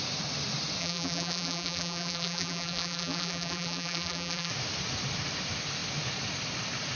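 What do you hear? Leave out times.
Small garden waterfall and rocky cascade.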